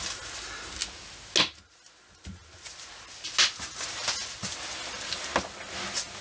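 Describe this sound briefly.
A few sharp clicks and knocks as freshly cut soap bars are lifted and set down on a wooden wire soap cutter.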